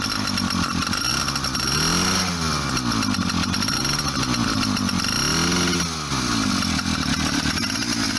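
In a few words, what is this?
bicycle engine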